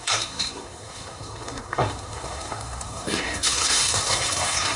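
Chicken broth poured from a pot into a steel cooking pot of sautéed vegetables. A few light knocks come first, then a steady splashing pour begins about three and a half seconds in.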